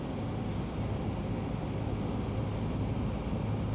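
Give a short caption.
Steady road and engine noise of a moving car, heard from inside the cabin, with a low, even hum.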